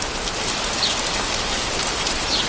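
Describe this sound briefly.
Gentle rain falling steadily: an even hiss with scattered sharper drips.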